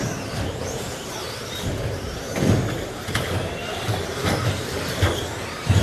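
Electric RC stock-class short-course trucks racing: the motors whine, rising and falling in pitch as they speed up and slow down. Several sharp knocks come in the second half.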